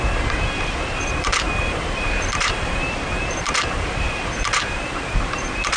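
Camera shutter firing six times at about one-second intervals, each shot a sharp double click.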